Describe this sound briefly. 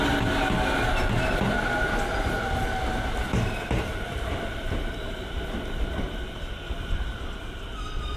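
JR East 209 series electric train pulling into the station and braking to a stop. Its wheels click steadily over the rail joints while its motor whine slowly falls in pitch as it slows.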